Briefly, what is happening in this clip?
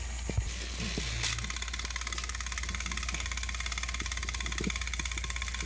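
Battery-powered Thomas & Friends toy train engines running on plastic track: a steady whirring rattle, with a few sharp clacks.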